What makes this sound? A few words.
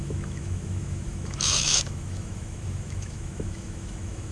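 kayak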